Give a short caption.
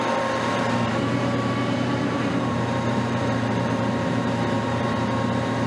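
Hitachi 470 long-reach demolition excavator running steadily under work.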